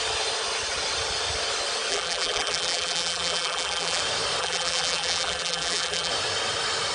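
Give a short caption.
Parkside PALP 20 A1 cordless 20 V air pump running steadily, blowing air into an inflatable paddling pool.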